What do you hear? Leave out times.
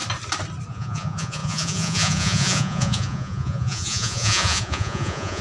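Paper crinkling and tearing as a thin steel blade made from an old hand saw is slashed through a sheet, a run of sharp crackles and clicks.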